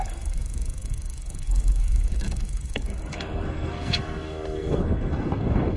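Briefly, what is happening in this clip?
Muffled low rumble and sloshing of water against a camera held under the lake surface.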